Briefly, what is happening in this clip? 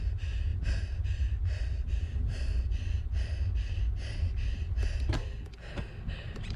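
Riding noise picked up by a bicycle-mounted camera.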